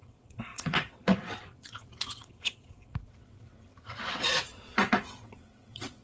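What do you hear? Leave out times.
Close-up chewing and crunching of breaded cheese pork cutlet with curry rice, made up of many small sharp clicks.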